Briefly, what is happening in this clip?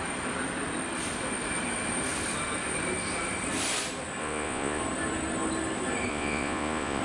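DB Cargo Class 66 diesel-electric locomotive with its two-stroke V12 diesel running as it draws a freight train of covered steel wagons past, with steady wheel and wagon rumble.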